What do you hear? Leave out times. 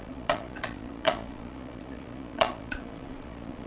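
Teaspoon clinking against a drinking glass while stirring potato starch into water.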